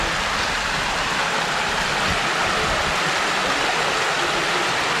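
Steady rushing noise of wind on the camera microphone of a moving side-by-side UTV, with a low engine rumble underneath that is strongest at the start.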